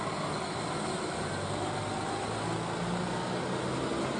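Diesel engine of a large mining haul dump truck running steadily as the truck drives past close by, a deep engine drone with a slight shift in pitch about three seconds in.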